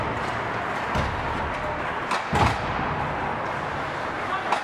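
Indoor ice rink during hockey practice: a steady hiss from the rink hall with a few sharp knocks of sticks and pucks, the loudest a pair of thuds about halfway through.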